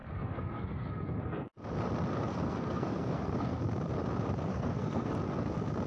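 Loud wind buffeting the microphone of a camera moving along a road on a vehicle, a dense rushing with a faint steady whine underneath. It drops out for a moment about one and a half seconds in.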